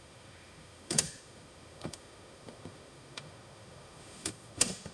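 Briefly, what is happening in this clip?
Scattered sharp knocks and clicks.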